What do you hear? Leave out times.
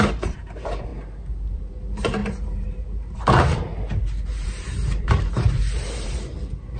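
Hands handling and pressing sheets of paper and cardstock: irregular rustling and rubbing of paper.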